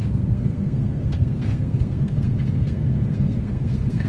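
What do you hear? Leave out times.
Airbus A330-300 cabin noise on final approach: a steady low rumble of engines and airflow.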